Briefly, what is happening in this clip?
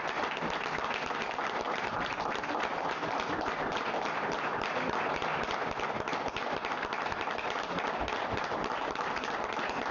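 A room of people applauding, with dense clapping that keeps going at an even, loud level.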